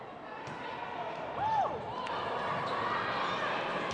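A volleyball rally in a reverberant gym: a few sharp hits of the ball on players' arms and hands, with short calls from the players. A mix of crowd voices builds over the second half.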